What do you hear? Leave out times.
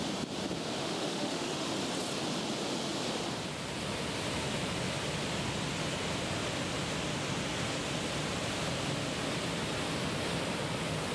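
Steady, loud rushing of water pouring over Niagara's Horseshoe Falls.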